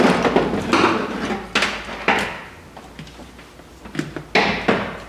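Hand tools being worked on automotive wiring: sharp snips and clicks of wire cutters and pliers with handling clatter. There are four clicks in the first two and a half seconds and two more about four and a half seconds in.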